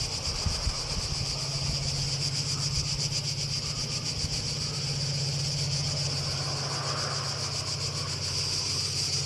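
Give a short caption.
A steady, high insect chorus, with a low, steady drone underneath from a distant HŽ class 2044 diesel locomotive working its train along the hillside.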